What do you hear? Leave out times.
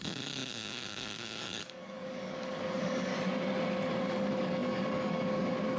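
Gas-shielded MIG (wire-feed) welder laying tack welds on the steel bar.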